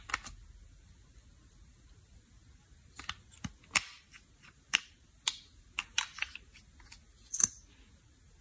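Sharp, irregular plastic clicks and taps as a liquid-lipstick tube, its cap and its applicator wand are handled and opened. There are a few clicks right at the start, then a run of about a dozen from about three seconds in until nearly eight seconds.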